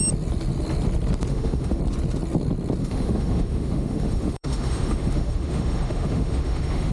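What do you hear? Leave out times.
Wind rushing over the camera microphone and bicycle tyres rumbling on a gravel dirt road during a fast mountain-bike descent. It is a loud, steady rush, heaviest in the low range.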